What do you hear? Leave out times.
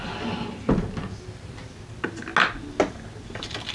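Brass cartridges and a reloading press being handled at the bench: a series of sharp clicks and knocks.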